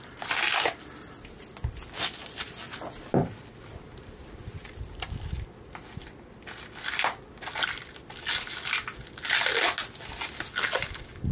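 A clear plastic bag crinkling and rustling in short bursts as it is handled and pulled open to get at a stack of ferrite toroid cores. A single sharp click a little over three seconds in is the loudest sound.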